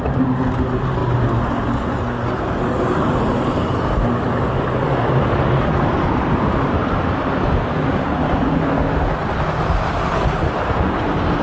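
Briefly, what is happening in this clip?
Lionel O-gauge model train running on three-rail track, heard from on board.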